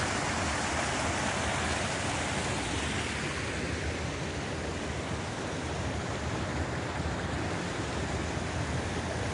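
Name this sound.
stream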